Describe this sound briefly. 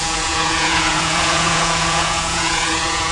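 Goosky E2 electric RC scale helicopter hovering and drifting low over grass: the steady whine of its electric motor and the buzz of its spinning rotors.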